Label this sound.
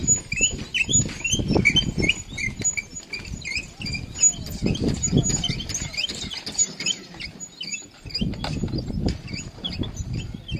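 bird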